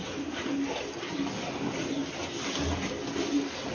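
A bird cooing over and over in low, short phrases.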